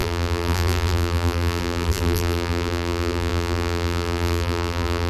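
Steady low hum, like a fan or running appliance, with a few faint light clicks about a quarter second in and around two seconds in.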